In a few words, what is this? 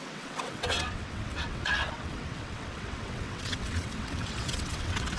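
camping stove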